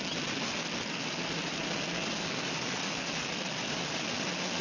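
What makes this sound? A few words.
wind noise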